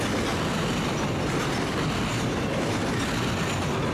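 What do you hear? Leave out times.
Double-stack intermodal well cars rolling past close by: a steady, loud rumble of steel wheels on rail, with repeated clicking as the wheels cross rail joints.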